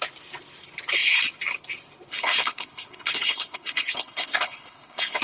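Sketchbook pages rustling as they are handled and turned, in several short bursts of paper noise.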